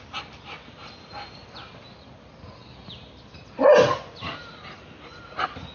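A dog gives one loud bark about three and a half seconds in, among faint short chirps.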